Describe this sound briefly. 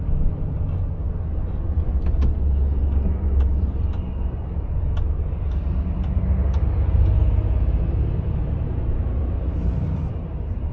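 Volvo FH Aero truck engine running under way, heard inside the cab as a steady low drone.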